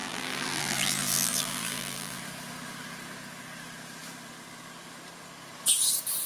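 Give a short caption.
A road vehicle passing by.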